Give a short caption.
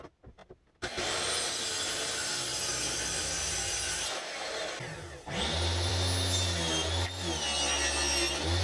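Table saw cutting sheet material.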